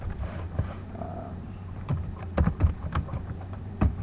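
Computer keyboard being typed on in short, irregular bursts of keystrokes, a command typed at a terminal, over a steady low hum.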